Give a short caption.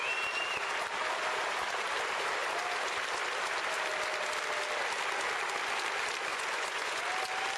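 Large auditorium audience of some three thousand giving a standing ovation: dense, steady applause that holds throughout.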